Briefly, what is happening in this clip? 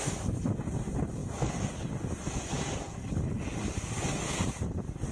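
Wind rushing over the microphone of a camera carried downhill on the snow, mixed with the hiss and scrape of a board or ski edges sliding over the snow, surging and easing unevenly as the rider turns.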